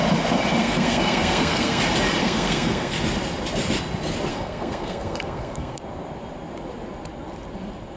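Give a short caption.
Freight train hauled by a Class 66 diesel locomotive running through the station with a long rake of box wagons: a loud steady rumble and wheel clatter, with clicks over rail joints and a thin high squeal from the wheels.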